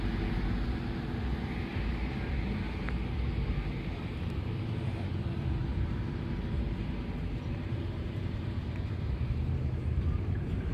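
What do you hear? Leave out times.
Car engines running low and steady as cars roll slowly past, with a constant deep drone and no hard revving.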